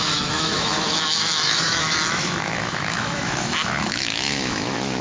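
Motocross dirt bike engines racing, their pitch rising and falling as the riders work the throttle.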